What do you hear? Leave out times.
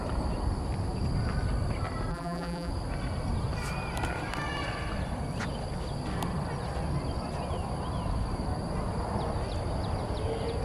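Steady high-pitched insect drone with footsteps and faint, distant voices of other people.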